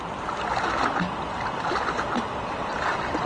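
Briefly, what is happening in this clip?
A fishing magnet on a rope being hauled up through canal water: splashing and sloshing.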